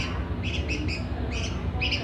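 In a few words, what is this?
bulbul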